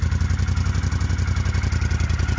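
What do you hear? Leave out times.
Honda CX500's liquid-cooled V-twin idling steadily on the stand.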